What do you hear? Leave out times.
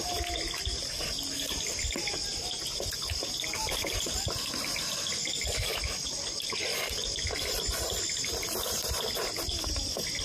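Steady high-pitched chorus of night insects, with soft smacks and clicks of eating by hand close to the microphone.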